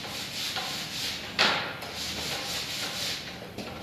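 Paint roller on an extension pole rolling across a ceiling: a rubbing swish that rises and falls with each stroke, one stroke sharper and louder about one and a half seconds in.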